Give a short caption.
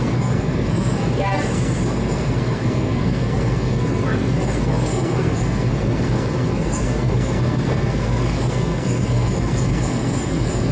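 Steady low hum of a large indoor room, with a few faint clicks.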